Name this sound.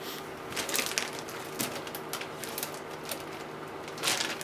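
plastic bag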